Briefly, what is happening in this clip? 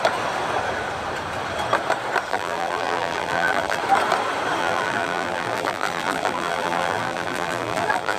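Romney, Hythe & Dymchurch Railway 15-inch-gauge steam train.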